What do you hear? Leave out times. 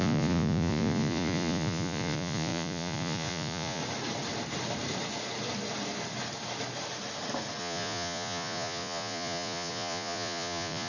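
Steady background hiss and hum.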